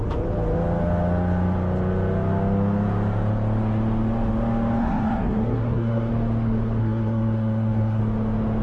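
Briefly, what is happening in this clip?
Race car engine heard from inside its stripped, roll-caged cabin, working hard on a circuit lap.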